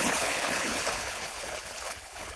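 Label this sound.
dog splashing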